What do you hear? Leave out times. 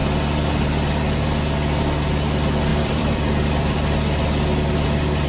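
Cessna 152's four-cylinder Lycoming engine and propeller droning steadily in cruise flight, heard inside the cabin.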